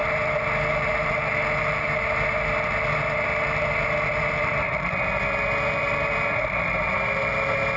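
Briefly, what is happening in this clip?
Yamaha Nytro RTX SE snowmobile's three-cylinder four-stroke engine accelerating hard.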